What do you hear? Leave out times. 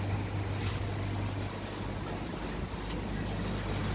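Vehicle engine running with a steady low hum, with some wind noise on the microphone and a few brief clicks and knocks.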